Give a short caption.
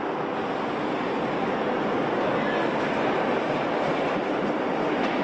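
Berlin U-Bahn train pulling out of an underground station and running past into the tunnel.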